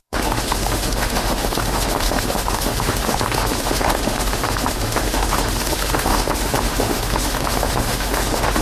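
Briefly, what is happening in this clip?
Food sizzling and bubbling in oil in a miniature frying pan.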